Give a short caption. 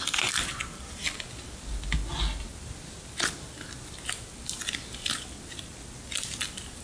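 Slime being kneaded and stretched by hand, making irregular sharp sticky clicks and crackling pops.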